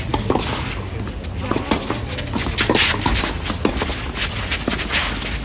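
Doubles tennis rally: a series of sharp pops as the ball comes off the rackets and bounces on the court, the loudest about two seconds in, with the players' footsteps shuffling and scuffing on the court between shots.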